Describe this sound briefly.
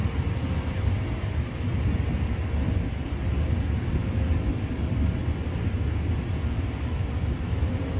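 Steady low rumble of jet aircraft engines around an airport, with no rise or fall.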